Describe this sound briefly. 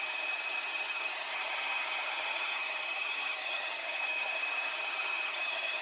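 Drew Barrymore Flower handheld hair dryer running steadily, a rush of air with a constant high whine, blowing wet acrylic paint across a canvas.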